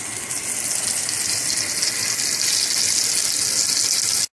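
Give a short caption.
Breaded pork cutlets sizzling in hot oil in a frying pan, a steady sizzle that grows slightly louder.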